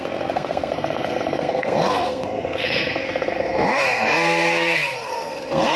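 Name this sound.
RC car engine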